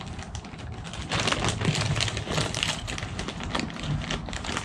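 Hands rummaging through small engine parts on a workbench, a quick run of light clicks and rustling that gets busier about a second in.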